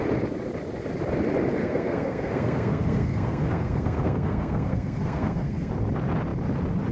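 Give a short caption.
Strong wind buffeting the microphone over rough storm surf, with waves breaking against a concrete sea wall and washing across the promenade.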